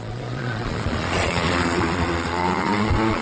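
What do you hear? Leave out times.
A motor vehicle passing by.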